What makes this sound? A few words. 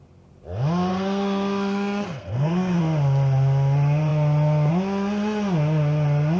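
chainsaw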